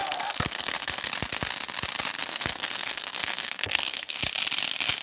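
Ground firework spraying sparks: a steady loud hiss with dense crackling pops throughout. A whistle-like tone slides down in pitch and ends about half a second in.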